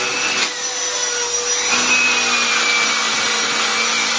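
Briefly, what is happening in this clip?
Electric angle grinder running steadily as its disc grinds a wooden carving, a whining motor tone that wavers slightly in pitch as the disc bears on the wood.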